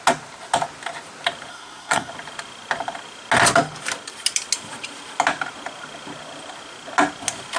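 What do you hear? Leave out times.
A small screwdriver and a wire end clicking and ticking irregularly against a screw-terminal block on a CNC controller board as a wire is fastened in, with scattered sharp clicks and a few louder ones.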